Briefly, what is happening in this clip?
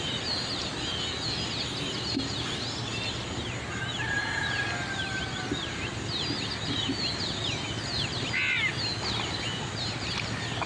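Outdoor ambience full of many small birds chirping and calling, with a few longer calls among the chirps.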